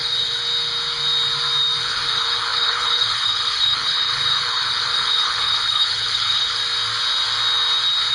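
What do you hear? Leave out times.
Electric horse clippers running with a steady high whine as they clip the hair on a horse's face.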